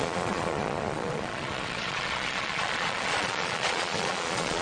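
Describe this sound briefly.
Small waves breaking on a beach of round black pebbles (mongdol), the water washing up and drawing back so the stones roll against each other.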